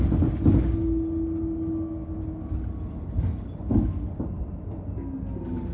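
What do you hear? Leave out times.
Cabin sound of a BYD K9RA battery-electric bus on the move.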